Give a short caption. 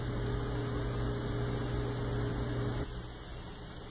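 Low, steady electrical hum over a background hiss.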